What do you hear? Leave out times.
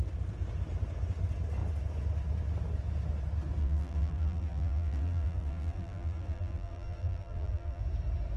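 Freight train led by a Norfolk Southern GE ES40DC diesel locomotive approaching and passing, with a heavy low engine rumble.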